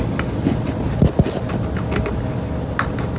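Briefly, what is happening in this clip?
A few light taps and clicks from handling, against a quiet room.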